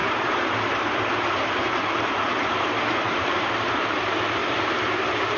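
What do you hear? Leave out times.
Walnut hulling machine running: a dense, steady rattle of walnuts tumbling against its grater-sheet drum and peeling blades, over a constant low hum from its electric motor and gearbox.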